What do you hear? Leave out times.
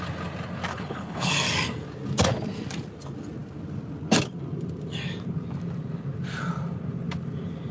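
Vehicle engine idling with a steady low hum, heard from inside the cab. A few sharp clicks and knocks sound over it.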